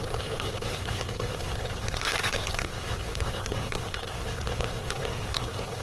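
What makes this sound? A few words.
car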